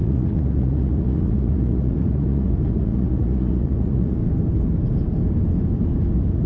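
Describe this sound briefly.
Steady low rumble inside the cabin of an Airbus A330-300 as it taxis, with the jet engines running at low thrust.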